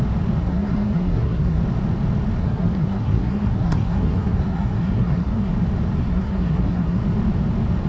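Steady low rumble of cockpit noise in a Falcon 900C business jet in flight, airflow and engines blended into one constant roar. There is a faint click about three and a half seconds in.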